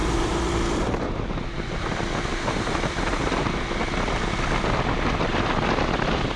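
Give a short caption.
Honda CD125 twin's air-cooled parallel-twin engine running under way, with heavy wind noise on the microphone.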